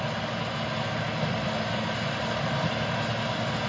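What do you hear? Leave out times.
John Deere 7720 Turbo combine harvesting soybeans, its turbocharged diesel engine and threshing machinery running with a steady hum.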